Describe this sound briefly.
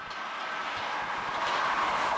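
Kintetsu limited express electric train passing at speed.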